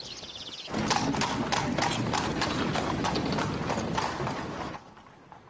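Horse's hooves clip-clopping loudly in a quick, dense run of knocks, starting about a second in and cutting off suddenly about four seconds later.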